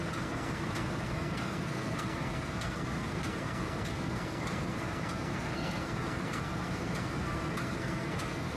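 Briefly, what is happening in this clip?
GE U18C (CC 201 class) diesel-electric locomotive's V8 diesel engine idling steadily.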